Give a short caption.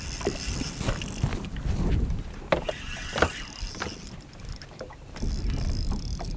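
Wind on the microphone and choppy water against a bass boat's hull.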